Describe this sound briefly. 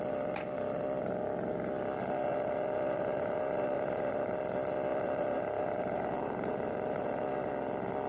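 Two-stroke chainsaw idling steadily.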